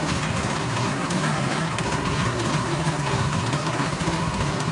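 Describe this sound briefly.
Small 6.5 hp petrol engine running at a steady speed, driving a rice-husk grinding machine.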